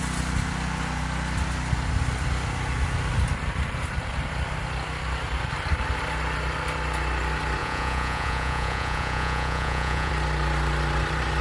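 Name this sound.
rototiller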